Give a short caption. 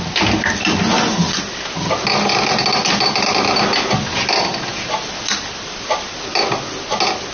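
Scattered, irregular metallic clicks and knocks from hand work on a lathe, as a round workpiece is clocked true in a four-jaw chuck against a dial indicator.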